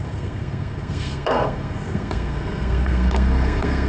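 A few light clicks and knocks of kitchen utensils being handled over low room noise: one brief noisier sound about one and a half seconds in, then three sharp clicks.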